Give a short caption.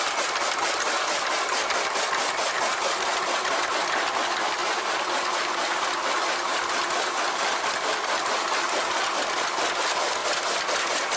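Chaff cutter (toka machine) running steadily, its flywheel-mounted blades chopping green fodder stalks as they are fed in, in a fast, even chopping rhythm.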